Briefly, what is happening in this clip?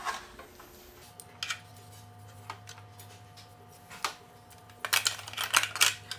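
Hard plastic parts of a table tennis robot being handled and pushed into place.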